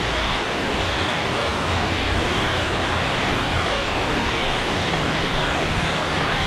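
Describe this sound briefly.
Steady, even hiss of outdoor background ambience with no distinct events, and a faint low hum underneath.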